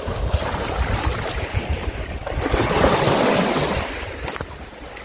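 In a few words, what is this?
sea waves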